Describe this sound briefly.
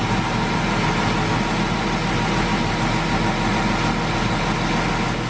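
Polregio SA138 diesel multiple unit at a station platform.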